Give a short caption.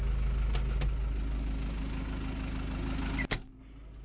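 Turbocharged four-cylinder diesel of a Fiatagri 88-94 tractor running steadily, heard from inside the cab.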